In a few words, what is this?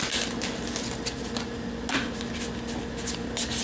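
foil wrapper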